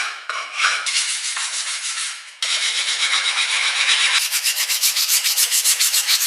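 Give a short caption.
A birch axe handle being sanded and rasped by hand, heard as a string of short scraping passages that each start and stop abruptly. One passage has a fast, even run of strokes.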